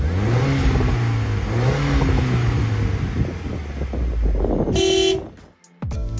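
Mini Cooper S 1.6-litre turbocharged four-cylinder engine, with a stage 1 remap and an aftermarket AEM intake, revved twice at a standstill and heard at the exhaust. Each time the pitch climbs, holds briefly and drops back.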